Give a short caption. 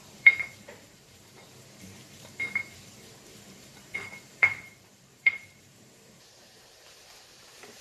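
Stone pestle knocking into a stone mortar (Indonesian cobek and ulekan) as chillies, shallots and garlic are pounded for sambal.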